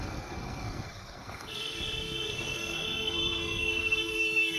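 Road traffic rumble, then a vehicle horn held in one long steady blast of about three seconds, starting near two seconds in.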